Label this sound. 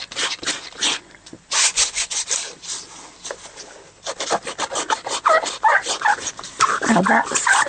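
rubbing paper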